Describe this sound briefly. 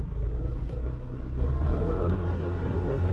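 Motor scooter engine running while riding, heard from the rider's seat.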